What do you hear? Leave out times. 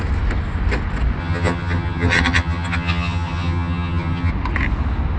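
Scattered clicks and light metallic rattles of small bolts and plastic trim parts being handled while the tailgate trim of a Mercedes A-Class W169 is refitted.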